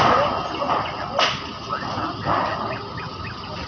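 A single sharp crack about one and a half seconds in, over a background of indistinct voices and noise.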